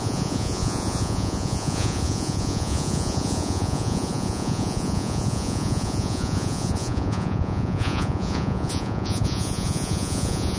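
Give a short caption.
Paint spray gun spraying: a steady, unbroken hiss over a low steady hum.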